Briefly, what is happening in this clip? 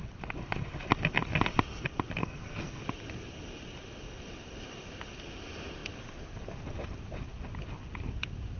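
Scraping and knocking of a camera being handled close to the microphone, over a steady rushing background.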